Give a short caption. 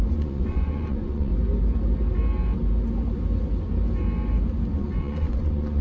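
Cabin noise of a Lufthansa Airbus A320neo taxiing: a steady low rumble from the wheels and its Pratt & Whitney geared-turbofan engines at idle thrust.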